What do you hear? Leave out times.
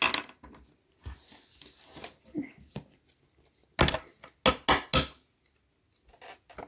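Pokémon trading cards being handled and sorted: scattered sharp snaps and taps as cards are flicked through and laid down on a playmat, with short bouts of card rustling.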